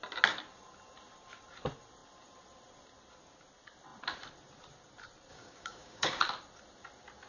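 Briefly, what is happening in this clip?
Mattel BoomCo Halo UNSC M6 toy dart blaster being worked by hand.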